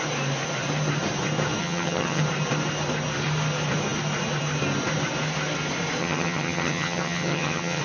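CNC oscillating knife cutting machine running while cutting PET polyester felt acoustic panel: a steady mechanical hum with an even hiss over it and a faint high whine.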